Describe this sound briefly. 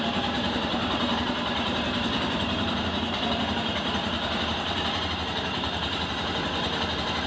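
Royal Enfield Scram 411's 411 cc single-cylinder engine idling steadily in neutral.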